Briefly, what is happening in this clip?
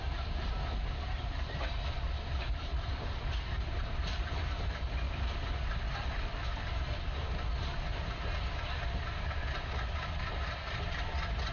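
A diesel-hauled passenger train running, heard from on board: a steady low rumble of wheels on track with occasional sharp clicks.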